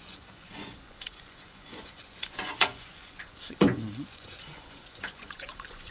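Water splashing and dripping as a landing net holding a large peacock bass is worked and lifted at the side of a boat, with scattered short clicks and knocks. A brief voice-like sound comes about four seconds in.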